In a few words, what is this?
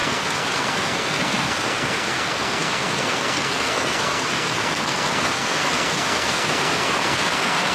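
creek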